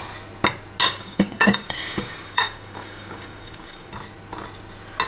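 Metal spoon stirring a damp mix of salt, grated citrus zest and herbs on a plate, with irregular sharp clinks and scrapes against the plate. The clinks are thick in the first three seconds, then pause, and one more comes near the end.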